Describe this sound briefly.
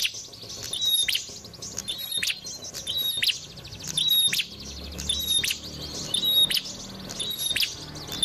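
Prenjak (tailorbird/prinia) calls played as a bird-luring recording: one short, sharp, high call repeated over and over at a steady pace, with fainter chirps behind it.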